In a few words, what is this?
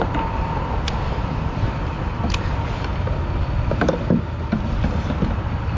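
wind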